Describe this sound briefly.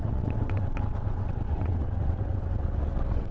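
Motorcycle on the move: engine running steadily under a heavy rumble of wind on the microphone, with a couple of short clicks.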